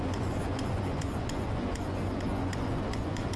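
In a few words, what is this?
writing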